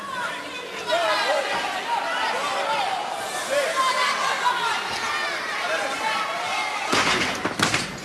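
Arena crowd shouting and calling out throughout, with a heavy thud of a wrestler's body slammed onto the ring canvas about seven seconds in. The slam is the loudest moment.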